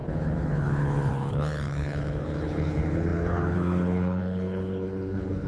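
Vespa Primavera 150 scooter's single-cylinder engine running steadily at cruising speed, with a brief rise and fall in pitch about half a second in.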